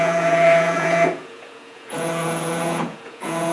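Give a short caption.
Home-built CNC machine's stepper motors whining steadily as the axes are jogged with a handheld jog control.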